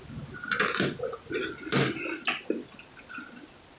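Boiled crab legs being picked apart by hand: shells cracking and clicking in a few short, sharp snaps, the loudest a little after one and a half seconds in.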